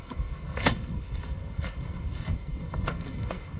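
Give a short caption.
Flattened split-bamboo floor slats clicking and creaking as a hand presses on them.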